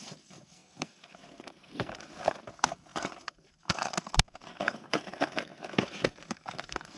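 Hard plastic lure boxes being handled and knocked together: a run of clicks, knocks and rattles, the sharpest about four seconds in.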